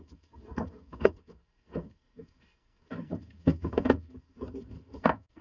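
Rusted cast-iron hand-crank food chopper being handled on a wooden tabletop: irregular knocks and clunks of metal against wood as it is moved and turned over, a cluster early on and a denser run in the second half.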